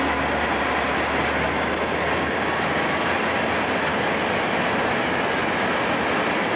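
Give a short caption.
A freight train of empty steel ore-hopper cars (ore jimmies) rolling past, with a loud, steady noise of wheels on rail and thin squealing tones from the wheels.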